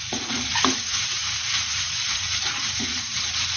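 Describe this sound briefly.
Chopped garlic sizzling in melted margarine in a wok, stirred with a spatula. A few scrapes and knocks of the spatula against the pan.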